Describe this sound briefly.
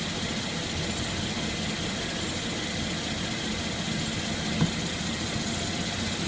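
Mercedes-Benz E-Class estate's engine idling with a steady low hum while the car stands still.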